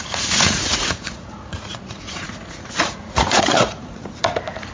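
Paper bag and cardboard packaging rustling and crinkling as a metal sunglasses case is lifted out, loudest in a burst about three seconds in, followed by a short tap.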